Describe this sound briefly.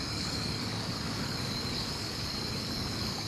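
Crickets and other insects chirping steadily in a continuous high-pitched chorus over a low drone.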